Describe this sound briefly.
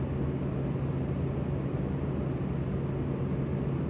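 Steady in-flight noise inside an Embraer ERJ145 in cruise: the whoosh of airflow and the drone of its Rolls-Royce AE 3007 turbofans, with a steady low hum throughout.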